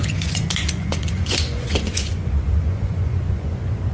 aluminium-pills
This is the sound of pulling a pill out of a plastic and aluminum packaging
Este es el sonido de sacar una pastilla de un empaque de plástico y aluminio
Grabado en Apple Watch Series 6